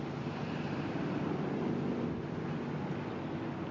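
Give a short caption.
Car ferry's engines running with a steady low hum under a wash of wind noise as the ship manoeuvres away from its berth.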